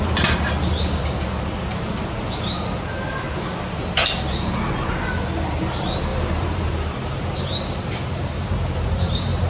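A bird repeatedly gives a short, high call that sweeps downward and ends in a brief hook, about every one to two seconds. Two sharp clicks stand out, about one second and four and a half seconds in, over a steady low hum.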